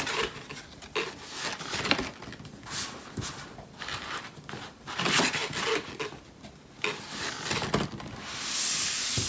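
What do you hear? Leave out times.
Paper and card rustling and sliding as a pop-up book is opened and its paper pop-up folds and unfolds under a pulled tab, in repeated swishes with small clicks and taps between.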